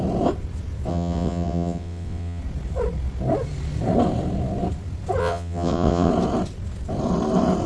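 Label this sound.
cat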